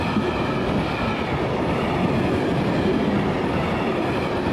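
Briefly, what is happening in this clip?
A freight train rolling past at close range.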